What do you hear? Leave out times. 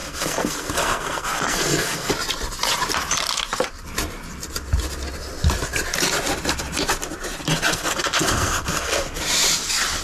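Handling noise from cardboard gun boxes and a stainless revolver: scraping and rustling of box and packing, with scattered light clicks and knocks.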